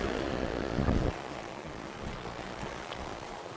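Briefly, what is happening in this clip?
Sea surf on a rocky shore with wind buffeting the microphone, a heavy low rumble.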